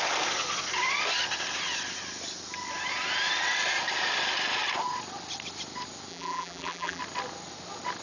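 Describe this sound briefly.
Electric motor and gears of a Tamiya TT-01 radio-controlled car whining as it speeds up and lets off, the pitch rising and falling in several sweeps.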